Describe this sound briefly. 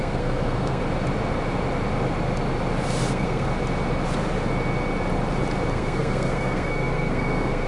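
A car idling, heard from inside its cabin.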